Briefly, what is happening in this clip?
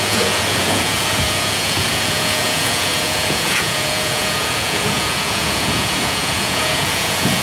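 CFMOTO CForce 520S ATV's single-cylinder engine idling steadily.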